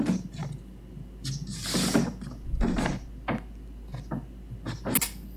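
Low room noise with soft rustles and scattered light clicks, and one sharp click near the end.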